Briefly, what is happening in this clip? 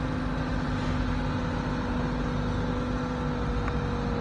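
Mitsubishi Minicab kei truck's small three-cylinder engine idling steadily, with a low rumble underneath.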